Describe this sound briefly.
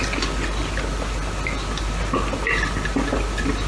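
Mostly quiet room tone.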